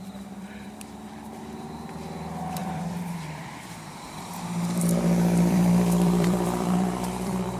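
Car engines running close by: one fades away about three seconds in, then a louder one comes up and holds.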